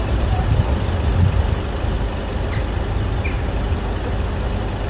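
Steady low rumble of road traffic, with two faint high chirps about three seconds in.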